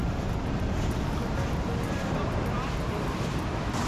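Steady low rumble of wind buffeting the microphone, mixed with the wash of heavy ocean surf breaking on the beach.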